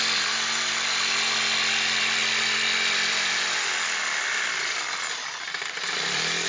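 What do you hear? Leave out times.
Corded jigsaw running steadily as its blade cuts through a wooden board.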